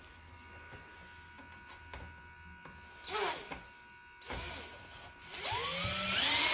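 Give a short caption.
Cordless drill driving a screw into a wooden stretcher-frame joint: two short trigger blips.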